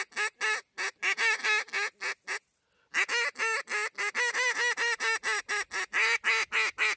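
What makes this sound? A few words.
duck call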